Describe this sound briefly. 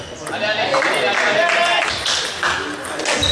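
Table tennis ball clicking off the bats and the table in an uneven series during a rally, in a large hall, with people talking in the background.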